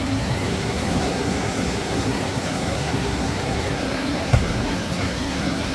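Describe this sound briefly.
Steady rain falling, an even hiss.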